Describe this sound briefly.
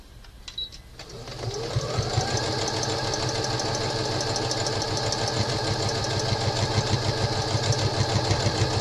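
Electric sewing machine stitching around the edges of a quilt block.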